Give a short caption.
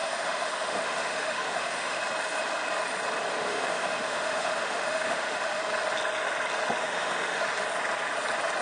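Steady machine-like hum and hiss with a few scattered faint ticks, picked up by a camera underwater.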